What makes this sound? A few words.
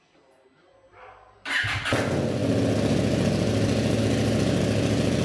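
motorcycle engine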